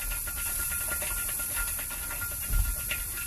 Geary St, RM, San Francisco, CA, USA - Room heater
Small dorm room with a heat radiator by the window, it also has a steam valve to release steam. Does this 3 times a day.
27 September